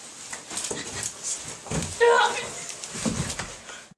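Scattered knocks and bumps from movement on a floor, with a short high cry a little past two seconds in.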